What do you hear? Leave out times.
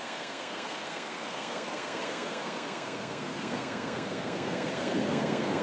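Ocean surf breaking and washing up a sandy beach.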